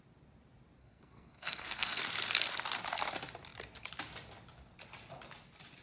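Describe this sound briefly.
Parchment-lined baking tray being handled and carried off.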